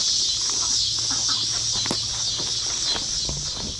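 Backyard chickens clucking faintly over a steady high-pitched hiss, with one sharp click about two seconds in.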